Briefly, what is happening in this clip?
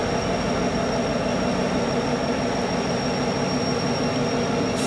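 EMD SD70ACe diesel-electric locomotive passing slowly at the head of a freight train, its diesel engine running with a steady drone.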